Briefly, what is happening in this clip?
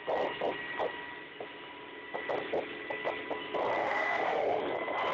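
Kamov Ka-26 helicopter in flight, heard from inside the cabin.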